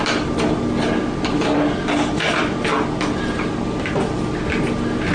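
Scattered light clicks and scrapes as a drain nut is turned by hand onto a sink's pop-up drain tailpiece, snugging it down onto the cone washer under a porcelain basin.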